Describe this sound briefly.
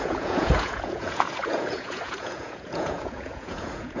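Creek water sloshing and splashing, with scattered scuffing steps on a gravel bank and some wind on the microphone.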